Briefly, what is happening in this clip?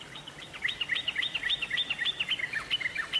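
Trucuk (yellow-vented bulbul) singing: quick, bubbly phrases of repeated chattering notes.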